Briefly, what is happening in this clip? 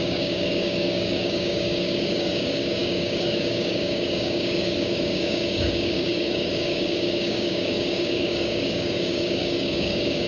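Steady hum of operating-room equipment holding two constant tones.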